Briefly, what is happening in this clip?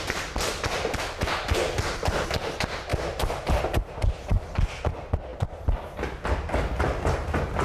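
Cupped hands patting along the body in a qigong cupping self-massage.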